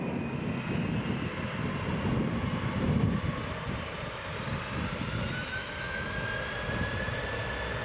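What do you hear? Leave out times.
An Airbus A330-300's two Pratt & Whitney turbofans at takeoff thrust on the runway roll.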